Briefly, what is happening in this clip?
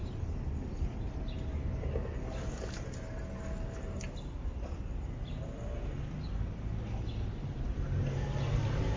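Street ambience.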